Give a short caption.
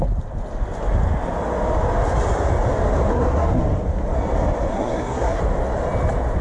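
Water-fed pole brush scrubbing window glass, with a steady low rumble of wind on the microphone underneath.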